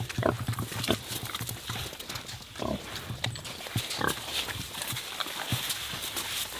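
Iberian pigs grunting as they root in soil and grass, with short grunts scattered throughout and two longer, drawn-out calls about three and four seconds in.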